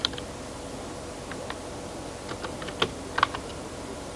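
A few scattered keystrokes on a PC keyboard as numbers are typed in, faint, with the loudest clicks about three seconds in.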